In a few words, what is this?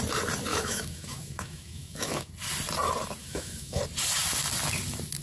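ladle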